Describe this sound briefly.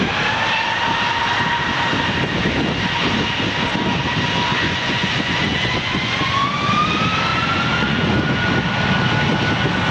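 Boeing 747-436's four Rolls-Royce RB211-524 turbofans spooling up to takeoff thrust.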